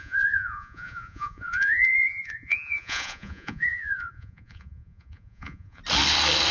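A person whistling a wandering tune for about five seconds, with a few light tool clicks. Then, about six seconds in, a cordless electric ratchet starts and runs steadily at full speed, loosening a small fastener on a 6 mm socket.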